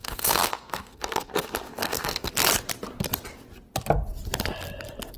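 A foil Pokémon booster pack wrapper crinkling and being torn open by hand, in a series of sharp crackling rips, the loudest just under half a second in.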